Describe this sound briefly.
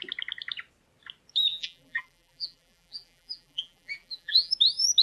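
Yellow domestic canary singing.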